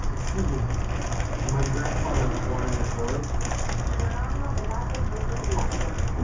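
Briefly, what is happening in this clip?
Packaging rustling and crinkling as a package is handled and opened by hand: a steady run of small crackles.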